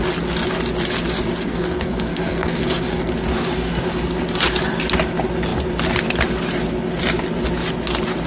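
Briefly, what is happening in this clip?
Plastic bags crinkling and rustling as they are handled and pushed into a cardboard kit box, with scattered small scrapes and taps.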